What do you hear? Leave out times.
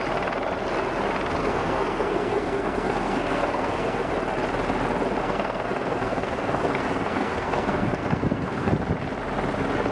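A boat engine droning steadily at an even pitch, with wind buffeting the microphone and water noise over it.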